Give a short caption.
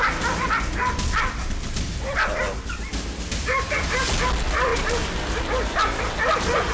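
Hunting dogs barking and yelping in quick, excited bursts as they bay a feral hog, over a steady low rumble.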